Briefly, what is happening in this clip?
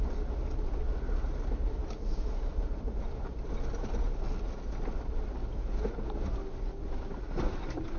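Off-road vehicle driving slowly over a rough gravel trail: a steady engine note with a low rumble and the odd knock from the surface.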